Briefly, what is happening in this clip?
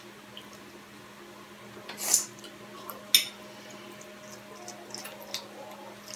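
Training chopsticks clinking and scraping on a ceramic plate as noodles are picked up.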